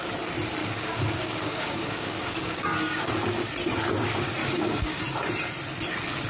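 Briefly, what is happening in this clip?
Chopped capsicum, carrot and beans frying in hot ghee in a metal kadai, sizzling steadily.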